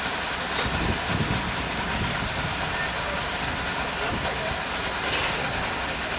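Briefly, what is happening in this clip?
Steady running of a rail catenary maintenance car, a continuous low mechanical rumble.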